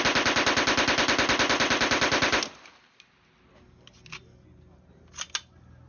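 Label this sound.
submachine gun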